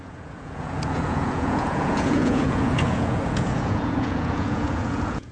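Road traffic noise, a steady rumble that swells as if a vehicle is passing by, with a few faint clicks; it cuts off abruptly near the end.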